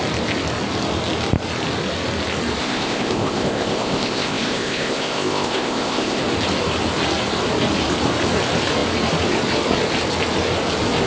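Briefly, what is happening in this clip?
Heavy rain pouring down steadily, a dense, even hiss of falling water.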